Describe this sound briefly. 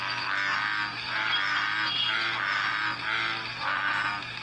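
American bullfrogs calling: a run of repeated 'jug-o-rum' croaks, one after another.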